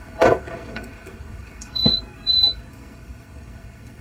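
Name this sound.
heat press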